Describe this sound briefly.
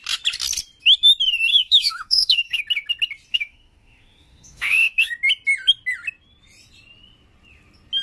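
Male oriental magpie-robin singing vigorously.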